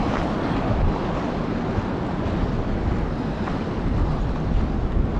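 Wind buffeting the microphone: a steady rushing noise with low rumble, with a few faint ticks.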